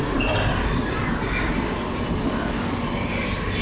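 Steady low rumble of a Channel Tunnel shuttle train carrying the bus, heard from inside the carriage, with a brief knock about half a second in.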